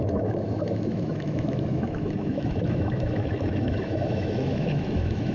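Underwater sound picked up through a dive camera's housing: a steady, dense low rumble of water with faint scattered clicks above it.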